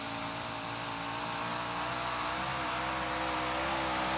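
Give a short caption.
Two modified pulling tractors at full power in turn.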